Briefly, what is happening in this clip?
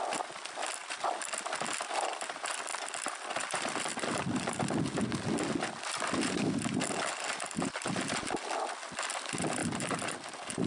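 Bicycle rolling over a rough dirt track: tyre crunch with a constant clatter of small knocks and rattles as the bike and its camera boom bounce over the bumps.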